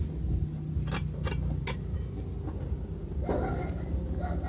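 Domestic chickens calling from about halfway through, over a steady low hum, with a few sharp clicks near the start.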